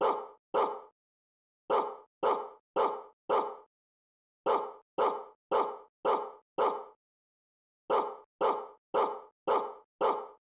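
A dog barking, the same bark repeated about twice half a second in groups separated by short pauses. Each group is one bark longer than the last: three, then four, five and six.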